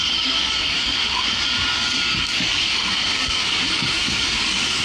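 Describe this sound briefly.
Electric tram passing close by on its rails: a steady rolling hiss with a high whine held throughout, and a few low thumps.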